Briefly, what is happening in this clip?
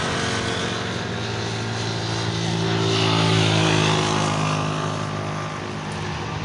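Traffic passing on a road.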